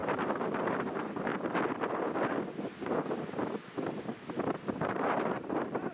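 Wind buffeting the camera's microphone: a loud, uneven rushing that swells and dips.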